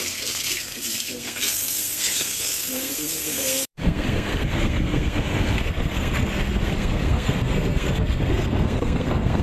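A steady hiss like water running or gushing. An abrupt cut about three and a half seconds in brings a louder, low, fluttering rumble of wind buffeting the microphone.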